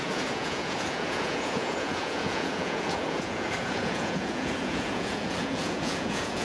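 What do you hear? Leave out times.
Freight train wagons rolling past close by.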